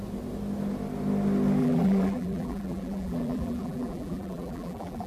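A motor vehicle's engine running with a steady low hum, getting louder to a peak about one and a half seconds in and then fading away.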